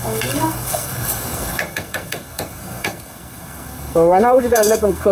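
A few sharp clicks between about two and three seconds in, then a loud voice calling out near the end.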